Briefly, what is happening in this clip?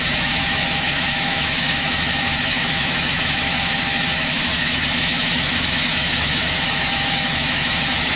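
Sawmill machinery running steadily at idle with no log being cut: an even mechanical drone carrying a constant high whine.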